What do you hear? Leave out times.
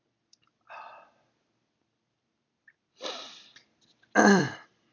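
A man's non-speech vocal sounds after a sip from a mug.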